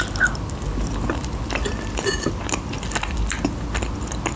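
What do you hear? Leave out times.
Close-miked chewing of a mouthful of olivier salad: irregular wet mouth clicks and small crunches.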